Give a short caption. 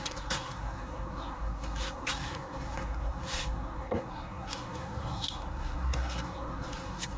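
Scattered rustles and light clicks and knocks of hands working in a garden bed.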